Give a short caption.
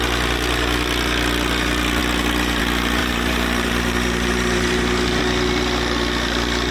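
Fiat 615 DT tractor's diesel engine running steadily under load while pulling a three-furrow plough through the soil.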